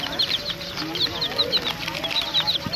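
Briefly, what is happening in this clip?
A basket of young chicks peeping continuously.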